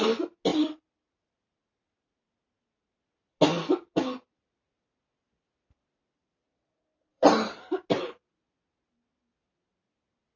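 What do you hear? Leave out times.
A person's barky cough.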